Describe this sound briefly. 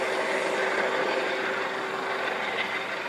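Coast Guard HH-65 Dolphin helicopter hovering over water: rotor and turbine running with a steady whine, swelling and easing a few times.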